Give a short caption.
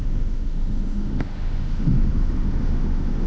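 Steady low rumble around the team car.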